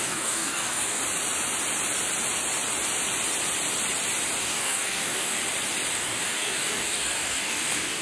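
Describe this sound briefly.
Rushing water of a mountain waterfall and its stream, a steady even rush.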